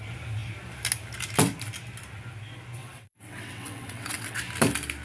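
Toy monster trucks clattering as they crash: a few sharp, hard clacks about a second in and again near the end, over a steady low hum. The sound cuts out briefly midway.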